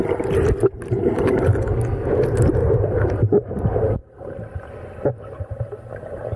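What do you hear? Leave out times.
Muffled underwater rushing of water against the camera's waterproof housing during a freedive descent, with scattered clicks and knocks.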